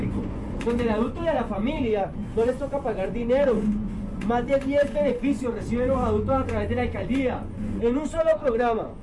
Universidad Nacional de Colombia, Avenida Carrera 30 #, Bogota, Cundinamarca, Colombia - FOr the old people
Alguien que vende esferos para mantener a unos ancianos.